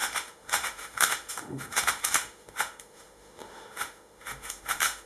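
YongJun MGC magnetic 4x4 speed cube being turned by hand: a quick, uneven run of plastic clicks and clacks as its layers turn, in clusters with a brief lull midway.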